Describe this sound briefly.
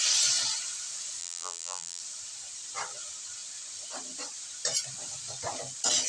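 Chicken feet sizzling in hot oil in a wok while they are stirred and tossed.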